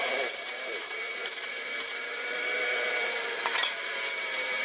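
Stick (arc) welding on steel rod: the electrode's arc crackling and hissing steadily, with scattered sharp pops and a louder crack about three and a half seconds in.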